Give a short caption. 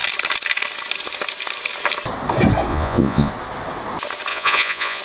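Monitor arm and its desk clamp being handled and fitted to a desk edge: rapid clicks and rattles of the parts knocking together.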